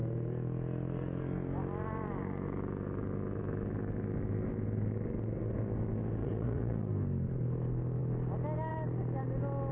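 Motorcycle engine running steadily under way. Its pitch drops about seven seconds in as the bike slows, then holds steady at the lower pitch.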